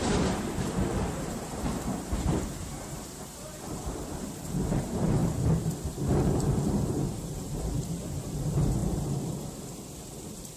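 Loud thunder rolling over steady rain, swelling in several waves of deep rumble and fading toward the end.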